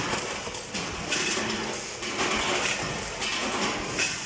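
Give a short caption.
Vertical form-fill-seal packing machine running, with a steady mechanical clatter of many irregular clicks and knocks as it forms, fills and seals snack bags.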